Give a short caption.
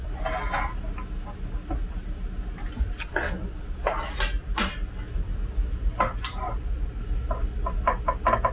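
Metal spoon clinking and scraping against a mixing bowl and a metal muffin tin as batter is spooned into the cups: irregular sharp taps and clicks.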